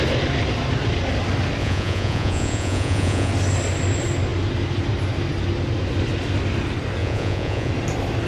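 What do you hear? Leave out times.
Double-stack intermodal container well cars rolling past steadily on the mainline: a continuous rumble of steel wheels on rail.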